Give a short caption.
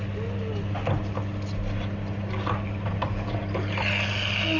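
Sharp plastic clicks and knocks as a front-load washing machine's drain-filter access panel is pried open.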